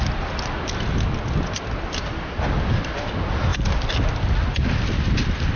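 Wind buffeting the microphone in a steady low rumble, with many irregular sharp clicks on top.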